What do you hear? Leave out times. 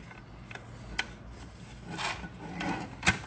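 Plastic model-kit parts handled and pushed together in a dry fit: scattered light clicks and knocks.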